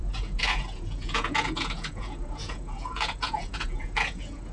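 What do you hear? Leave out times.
Small scissors snipping paper in many short, irregular cuts while trimming around a printed image.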